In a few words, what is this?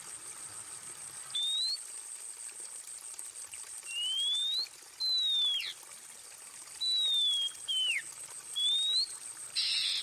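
water, bird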